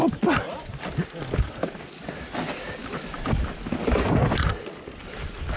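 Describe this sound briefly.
Mountain bike descending rough dirt singletrack at speed: tyres rumbling over dirt and roots, with frequent knocks and rattles from the frame, chain and suspension over bumps.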